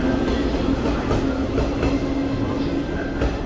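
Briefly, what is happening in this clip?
Yellow JR West commuter electric train pulling out of the platform and gathering speed.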